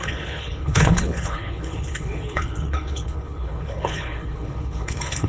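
Handheld citrus press squeezing a fresh strawberry over an iced glass: a sharp knock about half a second in as the press closes, then faint dripping of juice.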